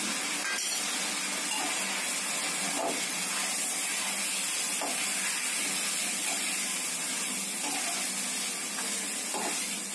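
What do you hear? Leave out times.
Chicken and ground spices frying in a steel kadhai on a gas burner, sizzling steadily, while a metal ladle stirs them, scraping and clinking against the pan now and then.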